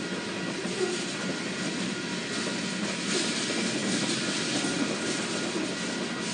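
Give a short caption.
Freight train of covered hopper cars rolling steadily past, steel wheels clicking over the rail joints.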